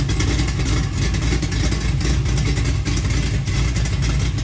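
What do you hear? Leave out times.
Carbureted 365-cubic-inch LS V8 (a bored 6.0 LQ4) running on an engine stand through long-tube headers and mufflers.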